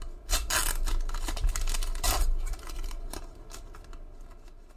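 Foil-lined wrapper of a Panini Prizm basketball card pack being torn open and crinkled in the hands. There are loud ripping crinkles about half a second in and again about two seconds in, then softer rustling handling that fades away.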